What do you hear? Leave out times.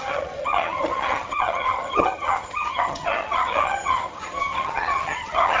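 A pack of hunting dogs yelping and whining over one another without a break, many short high cries overlapping.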